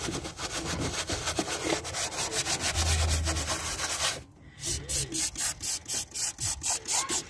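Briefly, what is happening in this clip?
Bristle paintbrush scrubbing engine cleaner into the grime on a car engine and its plastic cover: rapid scratchy brushing.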